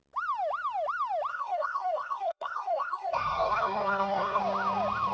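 Emergency-vehicle siren in a fast yelp, its pitch sweeping up and down about two and a half times a second. A little past halfway, more siren sound joins, with steady held tones and a noisy rumble under the sweeps.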